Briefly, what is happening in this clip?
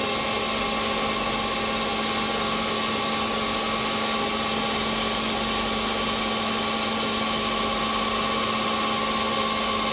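CNC machine running steadily: an even mechanical hum with a low tone and a higher whine, each held at one pitch, without breaks or knocks.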